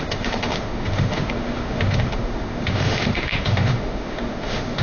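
Typing on a computer keyboard: irregular keystroke clicks in short bursts with pauses between them.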